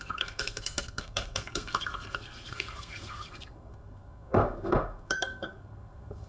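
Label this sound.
chopsticks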